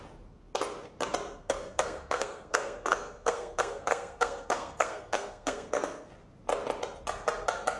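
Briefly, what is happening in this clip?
Silicone pop-it fidget toys having their bubbles pressed by fingers in quick succession.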